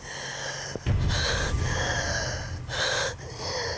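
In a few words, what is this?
woman breathing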